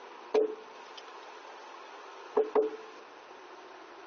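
Drum struck once, then twice in quick succession about two seconds later, each beat ringing briefly, over a faint steady hiss.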